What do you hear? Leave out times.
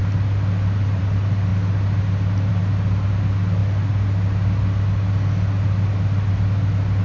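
Steady low hum with a faint hiss over it, unchanging in level throughout.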